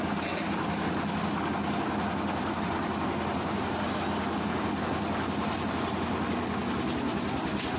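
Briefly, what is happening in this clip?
Drum-type concrete mixer running, its engine and turning drum making a steady, unbroken mechanical noise with a low hum.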